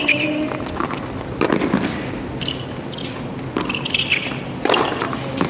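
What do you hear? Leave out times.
A serve and a baseline rally on a hard tennis court.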